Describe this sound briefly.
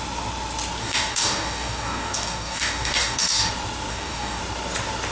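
Haircutting scissors snipping short hair, about eight quick snips in small irregular groups with pauses between, while the top is checked for even length. A faint steady hum sits underneath.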